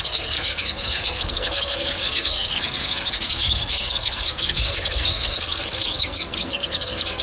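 Hooded siskins singing: a long, unbroken run of rapid, high twittering and whistled notes.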